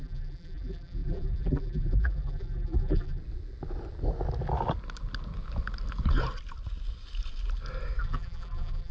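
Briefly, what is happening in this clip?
Water sloshing and gurgling around a camera held at the surface of a shallow river.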